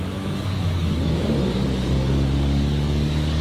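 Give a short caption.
Cars' engines driving off on a wet road. The first passing engine fades away.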